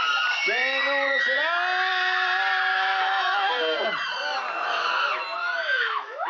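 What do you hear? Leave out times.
A crowd of young people shouting and cheering.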